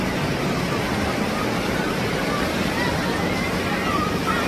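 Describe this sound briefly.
Steady rushing of wind and sea surf high above a shoreline, with faint distant voices and shouts of a crowd below. A faint low steady hum runs underneath.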